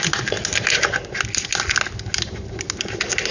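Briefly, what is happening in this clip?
Foil booster-pack wrapper crinkling as it is wiggled and squeezed to work the trading cards out: irregular crackles.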